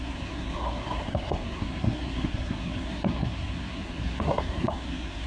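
A steady low rumble of room noise with a few small sharp clicks and knocks: two close together just under one and a half seconds in, one more past the middle, and a quick cluster near the end.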